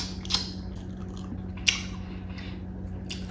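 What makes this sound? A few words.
chewing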